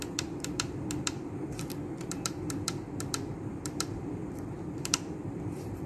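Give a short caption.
Irregular run of about two dozen sharp clicks as the push-buttons on a Panasonic MCDHT3520 servo drive's front keypad are pressed to step through its menus, over a steady low background hum.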